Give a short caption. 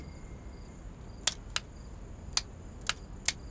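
Abacus beads clicking: single sharp clicks at uneven intervals as the beads are flicked while accounts are tallied.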